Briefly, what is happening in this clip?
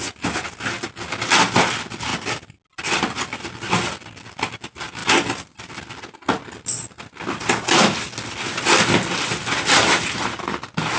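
Cardboard parcel packaging being opened by hand: irregular rustling, scraping and tearing of the cardboard, with a few sharper, louder crackles.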